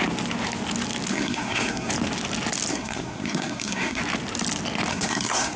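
Freshly baked, crisp-crusted sesame külçe bread rolls being pulled apart and torn open by hand. The crust crackles in many small snaps, with the baking paper beneath crinkling, and the loudest crack comes about five seconds in.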